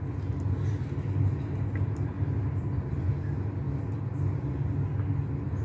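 Steady low background rumble with no clear strokes or rhythm.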